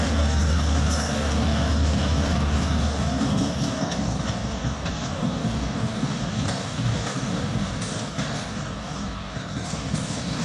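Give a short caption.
Freight train passing.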